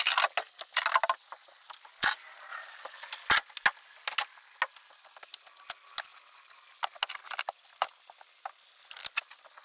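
Handling noise: scattered light clicks and metallic clinks with rustling, thickest about half a second in and again near the end.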